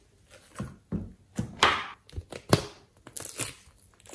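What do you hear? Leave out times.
Slime mixed with clay being squeezed, stretched and folded by hand, giving rapid, irregular sticky clicks and crackles.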